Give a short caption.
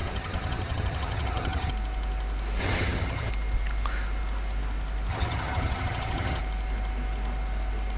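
Rapid, regular clicking of a computer mouse button, over a steady low hum.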